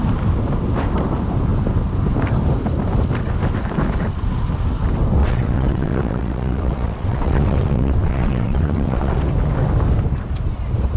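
Wind buffeting an action camera's microphone on a moving bicycle: a steady, loud, low rumble.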